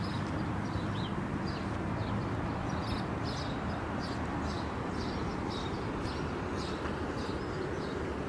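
Škoda Rapid's 1.6 MPI four-cylinder petrol engine idling steadily, heard at the single exhaust tailpipe.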